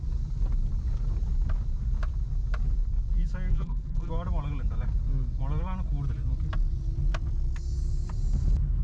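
Inside a moving Suzuki car: a steady low rumble of engine and road noise, with scattered light clicks and knocks.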